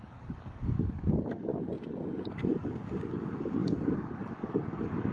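Wind buffeting the microphone: a low, irregular rumble that builds about half a second in and keeps on, with a few faint clicks over it.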